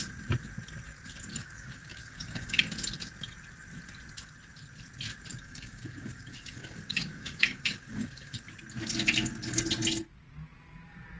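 Kitchen tap running into a stainless steel sink as hands rinse raw sardines on a wooden cutting board, with irregular splashes and small knocks. The water sound cuts off abruptly about ten seconds in.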